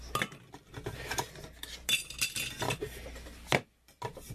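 Stanley stainless steel cook set being handled: the pot and its nested pieces clink and rattle, with a ringing metal clink about two seconds in and a sharp knock near the end.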